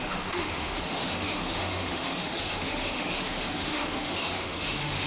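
A wire whisk stirring thickening custard in a pan, with soft scraping and one light tap under half a second in, over a steady low hum.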